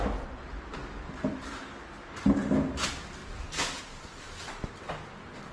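A few irregular knocks and clattering rattles, the loudest cluster about halfway through, over a steady low background noise.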